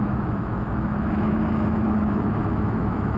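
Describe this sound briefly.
Land Rover Discovery II's engine running at low, steady revs as the truck crawls slowly over an off-road dirt trail.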